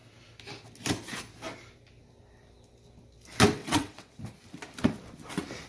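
Cardboard box being opened with a knife: packing tape slit and the flaps pulled open, with scattered knocks and rustles of cardboard. The sharpest, loudest knock comes about three and a half seconds in.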